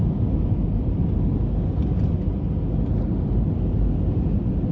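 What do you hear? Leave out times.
Steady rumble of a jet airliner's engines and airflow heard inside the cabin on its low approach to land, with faint steady hums over the deep noise.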